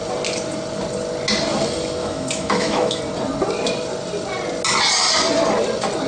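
Metal ladle stirring thick tomato meat sauce in a wide metal pan: wet stirring, with a few sharp clinks of the ladle against the pan and a louder scraping stretch about four and a half seconds in.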